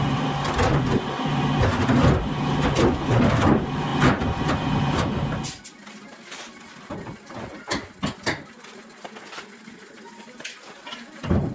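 Clanking and scraping of a corrugated steel container door being handled, over a steady mechanical hum. About five and a half seconds in it cuts off abruptly. After that come scattered light knocks and taps, with one louder knock near the end.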